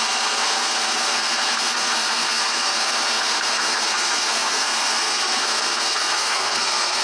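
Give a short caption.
Jarbe F2-CM universal milling machine running its power feed on all three axes at once, the feed gearbox giving a steady whining hum with a few short clicks.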